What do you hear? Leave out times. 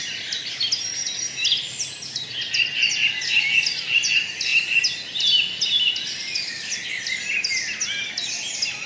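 Many small birds chirping together in a dense, unbroken chorus of short, high calls.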